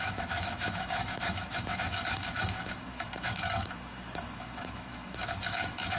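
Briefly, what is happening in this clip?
A fresh garlic clove being grated on a flat metal hand grater.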